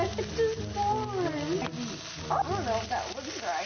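A beef patty sizzling steadily as it fries in a pan, with indistinct voices over it.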